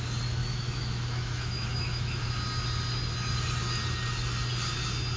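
A steady low mechanical hum with faint thin high tones over it.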